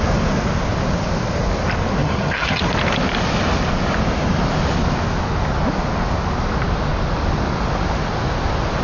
Sao Vicente, rocky beach - towards the ocean
slowly approaching the ocean. beach is filled with rather big rocks. while the waves retract, rocks bounce off each other making a tense, meaty, crunchy sound similar to cracking ice. at the end i went up to close and got washed off my feet by an unexpectedly big wave